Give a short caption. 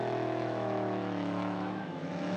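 Supercharged BMW M3 E92's V8 engine revving hard while drifting, its pitch rising and falling over and over as the throttle is worked, with tyre noise from the sliding car.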